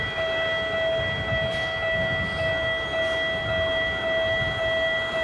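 Japanese railway level-crossing warning bell ringing without a break at a steady pitch, the signal that a train is approaching.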